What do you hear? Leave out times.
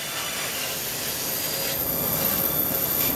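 Freight-train tank wagons rolling past, their wheels running on the rails with a faint screech that comes and goes.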